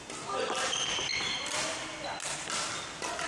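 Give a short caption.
Court shoes squeaking and stepping on a wooden badminton court, with scattered sharp knocks throughout and several short high squeaks, echoing in a large hall.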